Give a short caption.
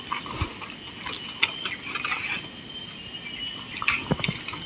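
Steady, faint, high-pitched chorus of insects, with scattered soft clicks and rustles as a rope is handled and coiled.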